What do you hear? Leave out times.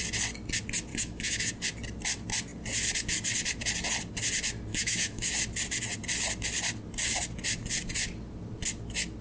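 Pencil writing on paper: a continuous run of short, quick scratchy strokes of graphite on paper, broken by brief pauses.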